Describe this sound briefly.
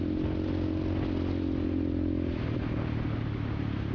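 250cc dirt bike engine running hard under throttle, its pitch changing in steps several times.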